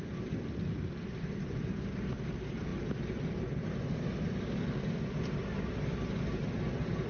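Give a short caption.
Class 08 diesel shunter's English Electric six-cylinder engine idling steadily.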